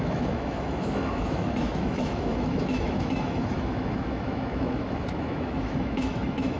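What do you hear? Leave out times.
Double-deck regional train rolling slowly over the yard tracks, wheels clicking now and then over rail joints and points, over a steady low hum.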